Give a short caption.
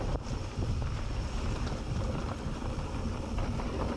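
Wind rushing over the microphone of a mountain bike being ridden on a dirt cross-country trail, with the tyres rolling and the bike clattering over the ground.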